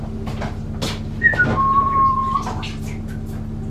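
A short whistle: two quick higher notes stepping down into a lower note held for under a second, with a few faint knocks around it.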